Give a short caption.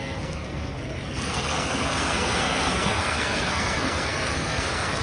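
Small lake waves washing onto a pebble beach as a steady rush.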